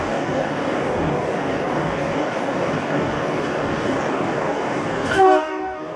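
A WDM-3A diesel locomotive's ALCO engine rumbling steadily as the locomotive moves slowly in to couple, then a short, loud horn blast near the end.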